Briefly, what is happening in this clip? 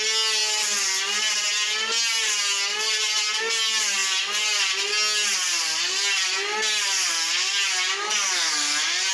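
A short steady beep.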